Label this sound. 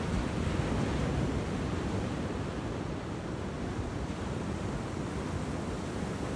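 ocean waves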